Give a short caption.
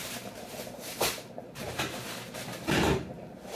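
Kitchen handling noises at a sink.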